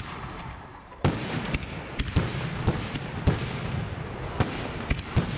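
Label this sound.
fireworks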